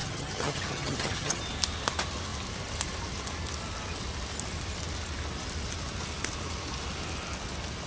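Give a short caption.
Steady outdoor background noise.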